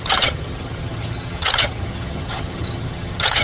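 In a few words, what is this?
camera shutter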